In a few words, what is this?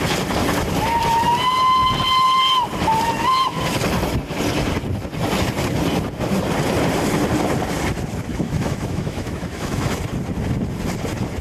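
steam whistle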